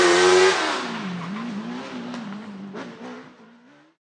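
Motorcycle-engined Fiat 500 proto race car pulling away at high revs, then its engine note drops and climbs again several times, getting quieter as the car moves off. A sharp single crack about three seconds in; the sound fades out near the end.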